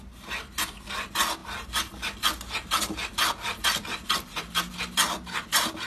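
Hand plane with a freshly sharpened blade taking short, quick strokes across the top of a wooden block against the grain, about four strokes a second. It cuts smoothly, the sign that the blade is sharp.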